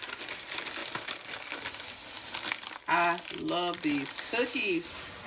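Thin plastic grocery bags crinkling and rustling as groceries are lifted out of them, for the first half; then a woman's voice takes over.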